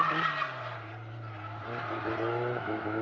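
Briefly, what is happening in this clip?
Nissan Silvia S15's four-cylinder engine revving hard while drifting, its pitch dropping and climbing again several times as the throttle is worked, with the tyres skidding and squealing.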